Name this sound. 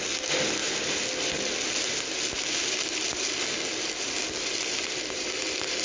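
welding arc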